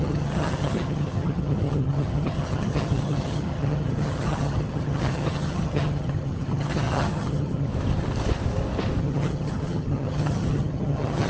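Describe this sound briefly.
Wind buffeting the microphone of a skier's camera on a downhill run, a loud, steady low rumble. Skis hiss over the snow.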